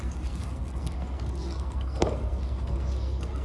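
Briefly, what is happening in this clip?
Kittens chewing wet cat food off a metal plate: many small wet clicks over a low steady hum.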